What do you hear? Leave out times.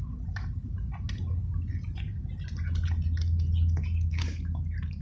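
Two cats chewing dry kibble, a scatter of small crunching and wet clicking chewing sounds, over a low rumble.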